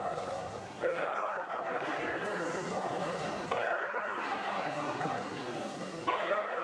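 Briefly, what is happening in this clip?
A marching band sounding together in a large echoing hall.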